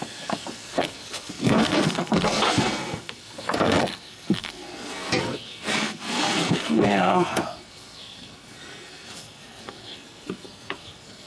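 Cast-iron jointer table and base parts knocking and scraping together as they are lifted and handled, loudest in the first half, with a few light clicks afterwards.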